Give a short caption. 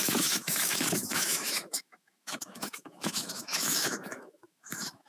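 Printed photos being handled and slid over one another, paper rustling and scraping in four bursts with short pauses between.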